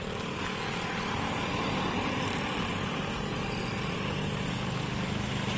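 A vehicle's engine running steadily as it drives along a road, with road and wind noise; the engine grows a little louder near the end.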